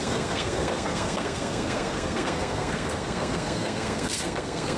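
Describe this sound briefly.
Kawasaki R68A subway train running past, a steady rumble of wheels on rails with rapid clicking over rail joints, a few sharper clicks and a faint high steady whine.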